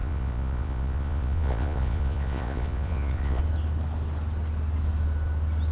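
A small songbird singing twice: a few quick high notes running into a fast, even trill, about three seconds in and again near the end, over a steady low rumble.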